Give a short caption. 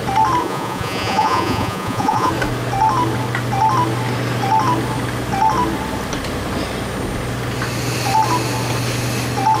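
Samsung YP-T10 MP3 player's key beeps.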